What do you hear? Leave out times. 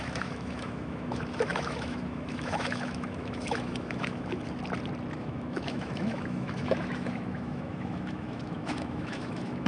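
A striped bass being fought and landed in an aluminum boat: water sloshing and small clicks and knocks of handling over a steady low hum.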